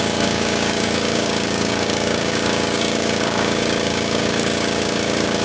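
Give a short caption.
Honda horizontal-shaft engine running steadily at speed, driving a newly installed pressure washer pump under test.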